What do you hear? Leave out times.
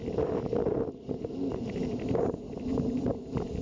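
Sea-Doo personal watercraft engine running under way, its note rising and falling as the throttle changes, with irregular knocks and splashing from the hull crossing choppy water.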